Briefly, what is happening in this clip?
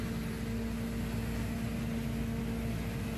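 John Deere combine harvester running steadily.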